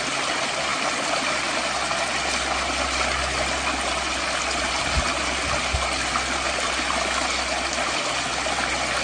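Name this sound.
stream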